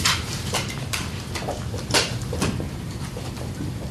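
Room noise with a steady low hum and scattered short clicks and scrapes, the loudest about two seconds in.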